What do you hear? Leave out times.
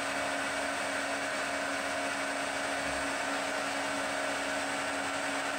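Metal lathe running steadily with its spindle turning and no cut being taken, a constant motor sound with a few steady tones.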